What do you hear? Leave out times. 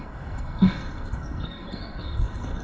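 Outdoor ambience: a steady low hiss with faint high chirps of small birds, broken by a few sharp snaps.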